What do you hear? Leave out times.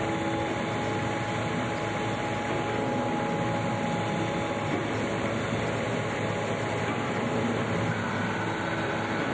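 Olive oil mill machinery running steadily.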